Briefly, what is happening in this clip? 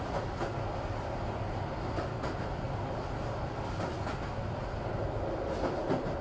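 Passenger train running at speed, heard from on board: a steady rumble of the wheels on the track with rail-joint clicks.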